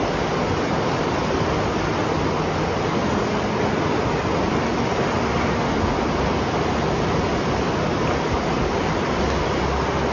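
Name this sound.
river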